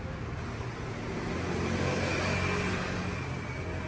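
Street traffic on a city road beside the table, one vehicle passing and growing loudest about halfway through.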